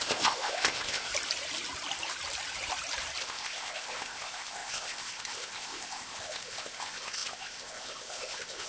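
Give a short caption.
Shallow river water trickling faintly over a rocky bed in a steady, even hiss.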